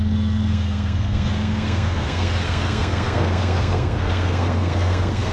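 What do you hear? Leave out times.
Motorboat engine running at a steady pitch with a low hum, while wind buffets the microphone and water rushes past the hull as the boat moves.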